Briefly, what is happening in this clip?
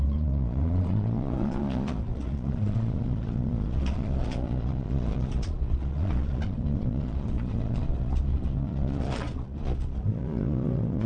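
2004 Subaru WRX STI's turbocharged flat-four engine heard from inside the cabin, running hard with revs rising and falling through the gears.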